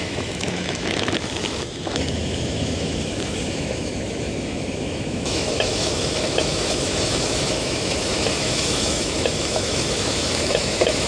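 Shrimp sizzling in hot olive oil in a small frying pan on a camping gas stove. The sizzle grows louder about five seconds in, as a plastic spatula stirs the shrimp and taps the pan a few times.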